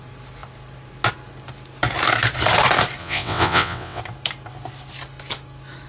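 Paper trimmer cutting a strip of cardstock. A sharp click about half a second in, then the blade runs down the rail in a scratchy swish lasting about a second, which is the loudest sound. A few light clicks and taps follow as the card is shifted.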